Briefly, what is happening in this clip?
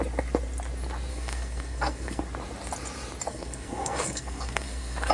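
A large mouthful of Xylitol chewing gum chewed close to a clip-on microphone: irregular wet clicks and smacks over a steady low hum.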